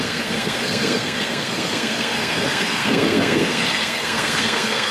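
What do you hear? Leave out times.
Freight train of empty tank cars rolling past: a steady rumble and rail noise.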